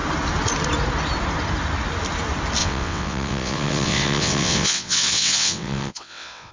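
Small petrol lawnmower engine running with a fast, rattling putter. A few sharp knocks come about four and a half seconds in, then the sound cuts off abruptly.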